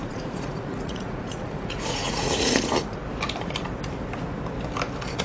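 Wooden spoon scraping and scooping shaved ice in a plastic cup, with small scattered clicks and one longer scrape about one and a half seconds in.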